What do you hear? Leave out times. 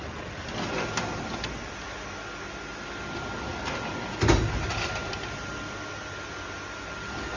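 Steel tool-cabinet drawers being slid open and shut.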